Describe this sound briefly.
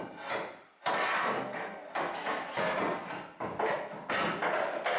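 Sheet-steel front wheel arch panel being offered up against a VW Bay Window campervan's body.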